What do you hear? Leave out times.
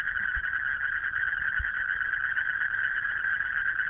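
A steady, unbroken chorus of night-calling animals, a dense high buzzing drone held at one pitch throughout.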